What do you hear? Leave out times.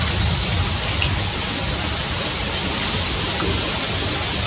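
Steady outdoor ambience of even hiss.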